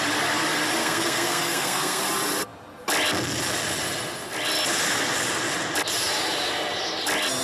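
Grand Cross Legend coin-pusher machine playing its Legend Zone entry effects: a loud, dense noisy roar that cuts out abruptly for a moment about two and a half seconds in, then comes back with several sweeping whooshes.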